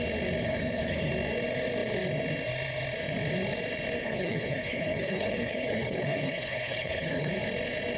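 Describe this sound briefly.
CNC milling machine (an Optimum BF20L conversion) cutting a metal plate with a small end mill: a steady spindle whine with a lower drive sound that rises and falls in pitch again and again as the table moves along the cut.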